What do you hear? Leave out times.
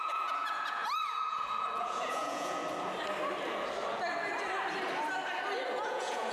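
Voices and chatter echoing in a large sports hall, with several high-pitched squeals that rise and fall.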